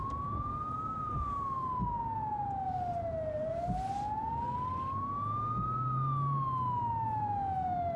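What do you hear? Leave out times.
Police car siren wailing.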